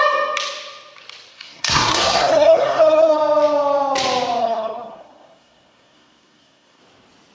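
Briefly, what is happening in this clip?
Kendo kiai: long shouts that fall in pitch.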